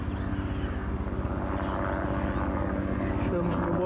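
A steady low rumble with a faint, even hum.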